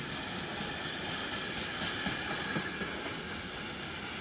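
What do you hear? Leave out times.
Freight train of container flat wagons rolling past at close range: a steady rumble and rush of wheels on rail.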